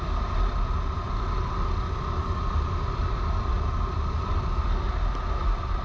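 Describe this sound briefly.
Motorcycle riding along a gravel road: the engine runs steadily under a heavy, even rumble of wind and tyres on gravel.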